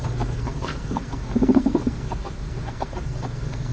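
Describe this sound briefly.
Guinea pigs munching hay, a run of small crunching clicks.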